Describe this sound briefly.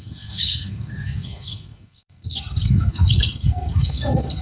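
Small birds chirping and twittering faintly.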